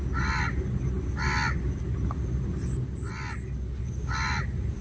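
A crow cawing: four short, harsh caws about a second apart, in two pairs with a pause between them, over a steady low rumble.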